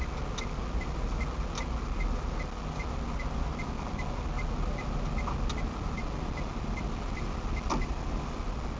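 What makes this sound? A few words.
turn signal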